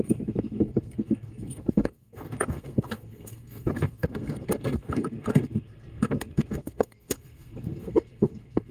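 Irregular metallic clinks, knocks and rattles of a copper water pipe and brass compression fittings being handled and tightened with an adjustable spanner, with short pauses about two and seven seconds in.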